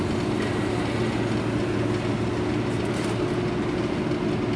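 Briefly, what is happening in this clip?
Inside a Toyohashi Railway 3500-series tram standing still: a steady low hum from the car's onboard equipment.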